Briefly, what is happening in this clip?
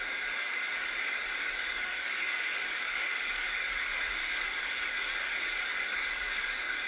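Steady rushing hiss of water heard through a GoPro's underwater housing as it is towed along the seabed on a scallop dredge.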